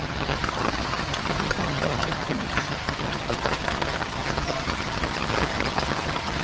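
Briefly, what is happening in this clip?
Steady rain falling: an even hiss with many small scattered drop taps throughout.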